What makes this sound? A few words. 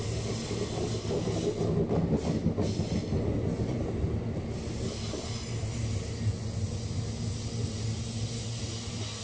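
freight train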